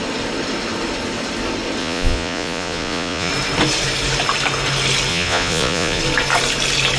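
Tap water running into a washbasin filling with water, with clothes being hand-washed in it: sloshing and splashing from about three seconds in. A single knock about two seconds in.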